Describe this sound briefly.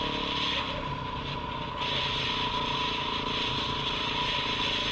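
Dirt bike engine running under way over rushing wind and road noise.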